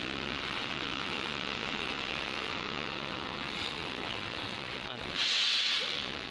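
Steady engine noise of an idling airport apron bus, with a short hiss of air about five seconds in.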